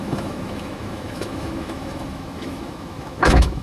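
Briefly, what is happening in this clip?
A car door shutting, heard from inside the cabin.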